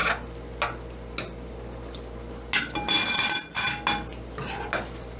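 A utensil knocking and scraping against a frying pan while the rice cakes and noodles are stirred: a few light taps, then a burst of clattering with a ringing clang about two and a half seconds in.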